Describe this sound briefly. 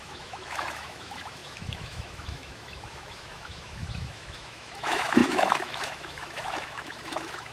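River water splashing and sloshing around a person wading waist-deep.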